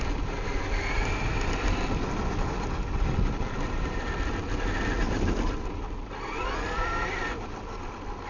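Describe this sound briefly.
The brushless electric motor and drivetrain of a Traxxas X-Maxx RC monster truck whine, rising in pitch several times as it accelerates, over rumble from the tyres and the body. In the later part the truck runs on gravel: a steady crunching hiss under a steadier whine.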